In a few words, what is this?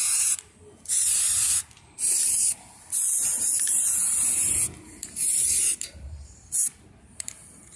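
spray paint can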